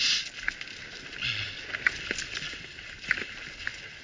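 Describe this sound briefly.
Bicycle tyres rolling over a dirt trail strewn with dry leaves: a steady crunching hiss with many small clicks and rattles from the bike, and a few louder crunches.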